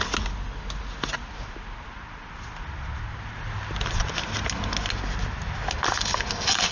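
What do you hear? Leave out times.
Scattered plastic clicks and rustling as gloved hands handle car headlamp parts.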